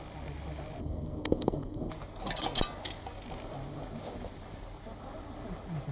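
A few faint clicks, then a quick cluster of sharp clicks about halfway through, the last one the loudest, over a low steady hum.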